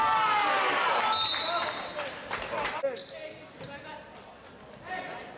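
Basketball game in a gym: spectators' voices shouting loudly over the first two seconds, then the ball bouncing on the hardwood floor with a few short high squeaks, heard more quietly in the echoing hall.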